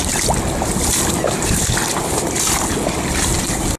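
Wind buffeting the microphone in the rain, a steady low rumble, with a few faint short chirps over it. The sound cuts out for a moment near the end.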